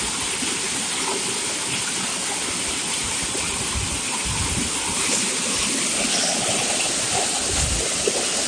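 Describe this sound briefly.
Water rushing steadily from several large pump outlet pipes and crashing into a concrete channel, churning white. A few brief low thumps break through it.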